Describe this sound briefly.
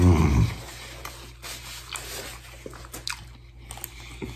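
A person chewing and crunching a sub sandwich close to the microphone, with small crackles of a paper napkin or wrapper.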